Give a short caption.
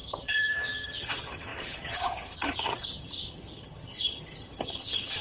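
Birds singing and chirping throughout.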